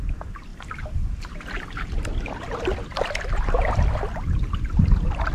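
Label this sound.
river water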